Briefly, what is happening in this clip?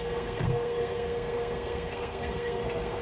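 Aluminium pressure cooker being worked on a gas stove: a few sharp metal clinks and clatters from a spoon and the pot.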